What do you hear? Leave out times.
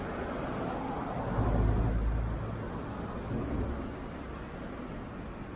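Street traffic: a steady hum of cars on a city road.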